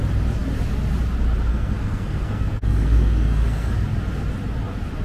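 Steady low background rumble, cut off for an instant about halfway through.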